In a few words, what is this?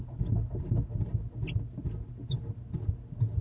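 nest box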